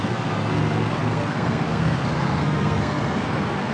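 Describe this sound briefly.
Steady rumble of running vehicle engines and traffic noise.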